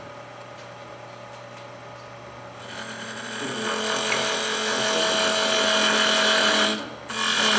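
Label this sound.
wood lathe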